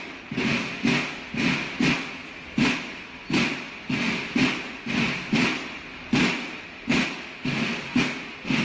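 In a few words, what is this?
drum and bugle corps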